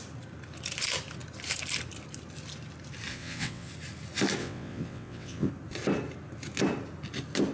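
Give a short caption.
Knife chopping an onion on a plastic cutting board.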